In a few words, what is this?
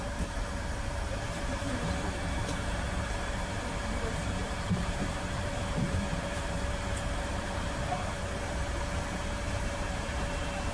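bus interior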